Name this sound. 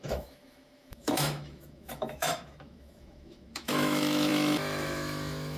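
espresso machine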